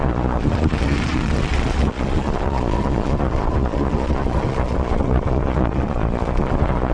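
Heavy wind rumble on a moving camera's microphone, mixed with the steady rolling noise of wheels over gravel. A faint steady whine comes in about two and a half seconds in.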